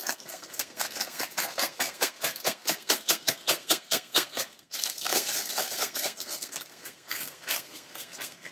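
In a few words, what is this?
plastic bag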